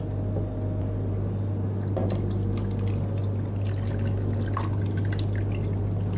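Chopped tomatoes and their syrupy juice pouring from an enamel dish into an enamelled pot, with wet plops and drips starting about one and a half seconds in and a few louder plops, over a steady low hum.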